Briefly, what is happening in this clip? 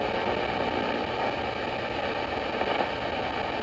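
Sony ICF-2010 shortwave receiver's speaker giving steady static and hiss on AM while being tuned between stations around 6 MHz.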